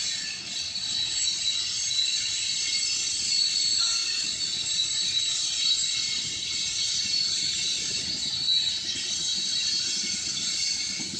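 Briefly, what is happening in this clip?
Freight unit train of covered hopper cars rolling past, its wheels squealing steadily and high-pitched on the curving track over a low rumble of wheels on rail.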